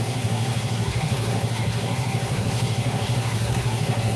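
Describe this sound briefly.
Band sawmill's engine running steadily at an even speed, with a constant low hum.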